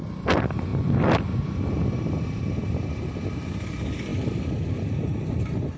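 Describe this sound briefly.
Wind buffeting the phone's microphone outdoors.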